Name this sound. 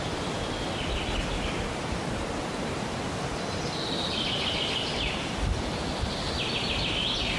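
bird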